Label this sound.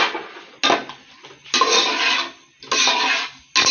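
pot and spoon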